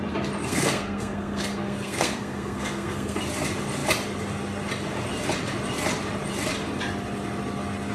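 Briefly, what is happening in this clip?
Steady electric hum of an industrial sewing machine motor running without a sustained stitching run. Irregular sharp clicks and taps are scattered through it as the garment is worked under the presser foot.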